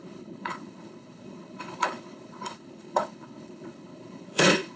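Small plastic clicks and taps as a Lexmark intelligent storage drive module is handled and pressed onto its connector on a printer controller board: several faint ticks, then one sharper click about four and a half seconds in.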